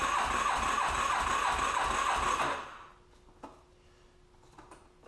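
Yamaha Raptor 350's single-cylinder four-stroke engine being cranked on its electric starter at wide-open throttle for a compression test, without firing; the cranking beats evenly with each compression stroke. It stops about two and a half seconds in, leaving a few faint clicks. The gauge shows decent compression, about 110 psi.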